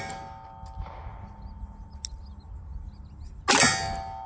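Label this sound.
revolver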